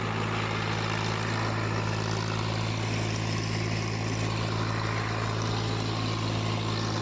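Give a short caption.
Massey Ferguson tractor's diesel engine running steadily while hauling a loaded double trolley.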